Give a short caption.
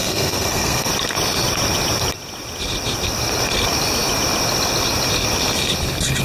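Night insects, crickets or katydids, trilling in a steady high chorus.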